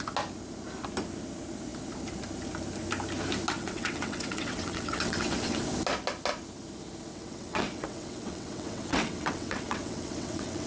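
Fork beating raw eggs in a dish, its tines clicking and tapping against the dish now and then, with a sharper knock near the end. A steady low hum lies underneath.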